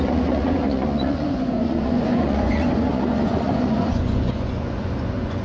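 Shantui DH17 C2 bulldozer's diesel engine working under load as its blade pushes soil and rock. About three and a half seconds in it gives way to the lower, steadier hum of a dump truck's diesel engine running while it tips its load.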